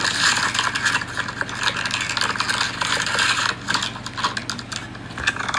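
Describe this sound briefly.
Clear plastic bags crinkling and crackling as hands unwrap diecast toy cars.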